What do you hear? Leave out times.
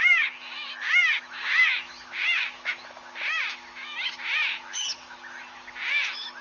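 White-fronted bee-eater calling: short, quavering notes repeated in runs.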